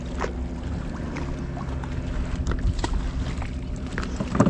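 A small fishing boat's engine running steadily, with wind on the microphone. Short knocks and scrapes from hand-hauling the fishing line come through it, and a louder cluster of knocks and splashes sounds near the end as the line is pulled in at the boat's side.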